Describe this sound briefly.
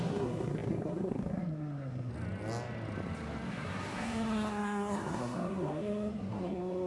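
Touring race car engine at high revs as the car approaches and passes.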